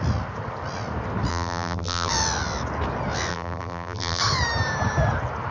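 Gulls calling from a flock of waterbirds: short harsh calls repeated every half second to a second, with two longer falling calls, about two seconds in and again past four seconds.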